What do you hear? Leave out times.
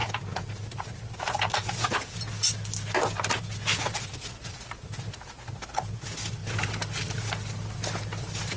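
Irregular clicks, taps and knocks of hand tools and metal parts being handled in a car's engine bay as a VANOS solenoid is worked out of the engine, over a steady low hum.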